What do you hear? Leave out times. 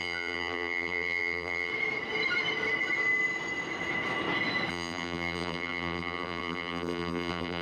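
New York City subway trains of R68A and R160 cars rolling slowly past on the curving yard tracks. Their steel wheels squeal in several steady tones over the continuous rumble of the cars.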